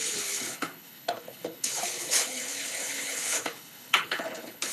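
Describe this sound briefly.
Makita cordless drill running in about six short bursts with brief pauses between, pre-drilling and driving screws into a wooden tabletop; its whine sags in pitch under load in places.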